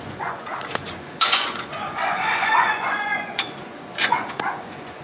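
A rooster crowing once, a long call of about two seconds starting a second in, with a few sharp clicks before and after it.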